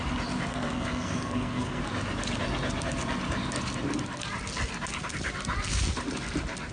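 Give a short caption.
Siberian husky panting while walking on a leash, tired out from its walk.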